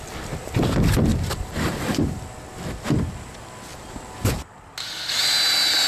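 Footsteps and knocks as a 2x4 wooden purlin is carried and laid down on the roof. About four and a half seconds in, a cordless drill starts driving a screw through the purlin, a steady whine that drops slightly in pitch.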